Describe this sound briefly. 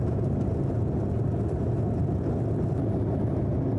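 Steady low rumble of engine and airflow noise inside an Airbus A330's passenger cabin in cruise.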